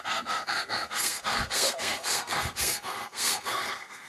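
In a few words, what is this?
breathing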